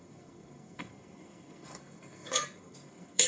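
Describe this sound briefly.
Metal spoon clinking and scraping against a metal cooking pot while spreading a layer of chicken curry, in scattered knocks.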